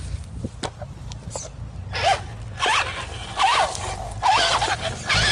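Battery-powered RC monster truck's electric motor revving in about five short throttle bursts from about one and a half seconds in, a rasping whine that rises and falls in pitch with each burst.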